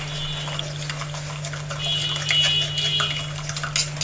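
Metal spoon scraping and clicking against a steel mesh strainer as milk is worked through it into a steel pot, with a faint trickle of liquid. There are two short squeaky scrapes, the clicks come thicker near the end, and a steady low hum runs underneath.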